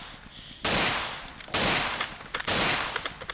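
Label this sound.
gunshot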